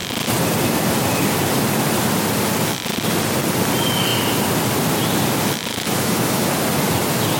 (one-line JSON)
{"title": "Mikisew Provincial Park, Canada - Pine sawyer beetle", "date": "2016-07-19 20:00:00", "description": "Sawyer beetle larva chewing on a dead pine tree. Recording begins at some distance and gradually approaches the sound source. Beetle larva not seen. Zoom H2n with EQ and volume postprocessing.", "latitude": "45.82", "longitude": "-79.51", "altitude": "365", "timezone": "America/Toronto"}